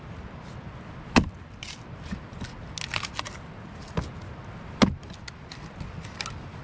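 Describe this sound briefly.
Axe chopping and splitting a cedar log into kindling.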